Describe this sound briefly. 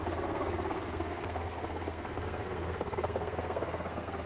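AS532 Cougar helicopter flying low, its rotor blades beating steadily over the noise of its twin turboshaft engines.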